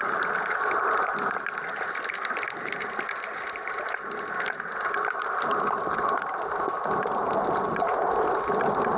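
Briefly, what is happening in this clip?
Underwater sound picked up by a camera below the surface on a rocky reef: a steady, muffled rushing hiss with many scattered sharp clicks and crackles and a faint steady tone.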